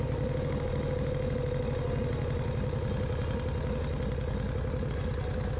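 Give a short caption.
Harley-Davidson Panhead V-twin engine running steadily as the motorcycle is ridden at an even pace, heard from the rider's seat.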